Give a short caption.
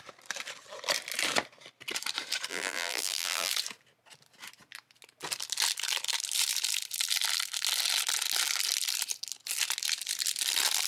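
Trading-card hanger box being opened and the plastic wrap on the stack of cards crinkled and torn off, in several bursts of rustling.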